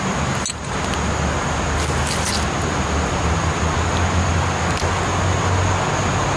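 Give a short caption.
Sharp clinks of hard objects.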